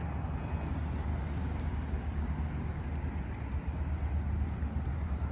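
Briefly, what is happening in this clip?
Steady road traffic: cars passing on a multi-lane city road, a continuous noise with a strong low rumble underneath.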